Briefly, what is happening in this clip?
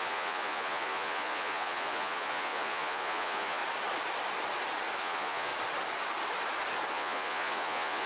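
A waterfall's steady, unbroken rush of falling water, with little deep rumble.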